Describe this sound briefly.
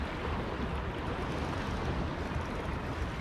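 Sea water washing and lapping at the shore rocks, with wind buffeting the microphone.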